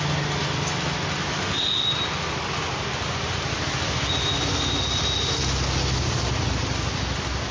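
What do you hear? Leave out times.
Steady engine-like drone with a low hum, with a few faint clicks and two brief high-pitched squeaks.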